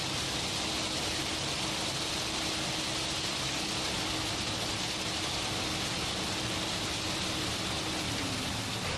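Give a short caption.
Steady rushing rumble of barge unloading machinery handling iron ore and river rock.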